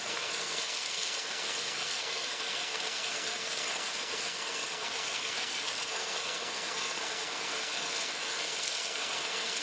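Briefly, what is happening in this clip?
Beech 1900D's Pratt & Whitney PT6A turboprop engine spooling up during start.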